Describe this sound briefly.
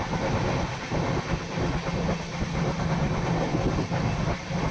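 Express passenger train coach running at speed, its wheels rattling and knocking over the rails, heard through the open coach door.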